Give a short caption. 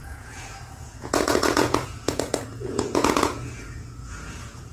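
Hard plastic toy cookware clicking and rattling as it is handled.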